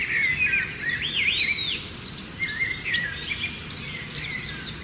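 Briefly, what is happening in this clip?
A chorus of birds chirping and calling without a break, many short calls overlapping.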